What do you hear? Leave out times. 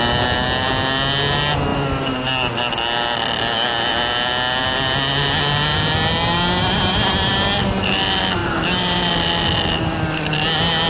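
A vehicle's engine running under way, its revs rising and falling in long sweeps. A high steady whine sits on top and cuts out briefly several times.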